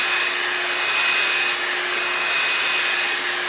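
Revlon hot air brush running on its low setting: a steady rush of blown air with a faint, steady motor whine.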